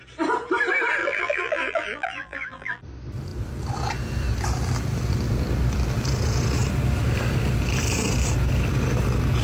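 A cat making a quick run of short, wavering mews for about three seconds, then, after a cut, a cat purring loudly and steadily close to the microphone.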